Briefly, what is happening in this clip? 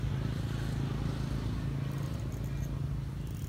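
Steady low hum of a distant motor.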